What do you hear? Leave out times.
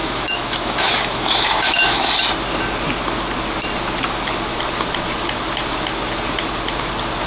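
Wooden chopsticks clicking and tapping against a ceramic rice bowl while eating.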